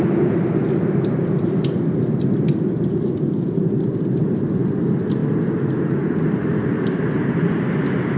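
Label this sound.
wind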